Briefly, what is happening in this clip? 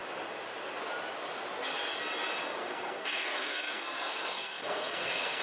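Freight train's autorack cars rolling past with a steady rumble of wheels on rail.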